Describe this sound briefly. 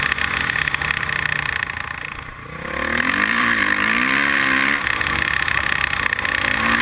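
Honda dirt bike engine accelerating through the gears, its pitch rising and dropping at each shift.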